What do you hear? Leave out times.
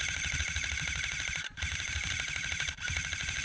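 Elite Force M4 CQB airsoft electric gun firing on full auto: two long bursts of rapid clicking shots over a whirring gearbox.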